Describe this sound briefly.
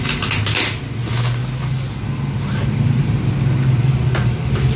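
Black plastic wrapping being torn off a box by hand.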